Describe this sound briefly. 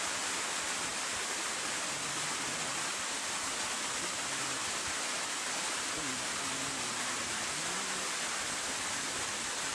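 Waterfall pouring into a rocky gorge: a steady, even rush of falling water.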